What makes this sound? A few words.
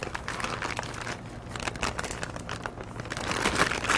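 plastic bag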